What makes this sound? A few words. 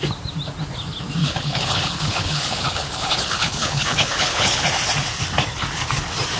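dog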